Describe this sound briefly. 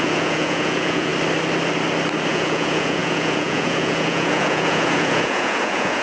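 The Wildcat River in flood after heavy rain, churning whitewater rushing over Jackson Falls and under a stone bridge: a loud, steady roar.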